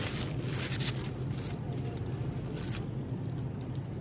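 Steady low hum of a refrigerated produce display, with faint crinkling of plastic wrap as bagged napa cabbage is handled.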